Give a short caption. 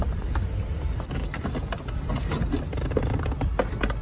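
Car wiring harness and plastic plug connectors being handled behind an opened dashboard.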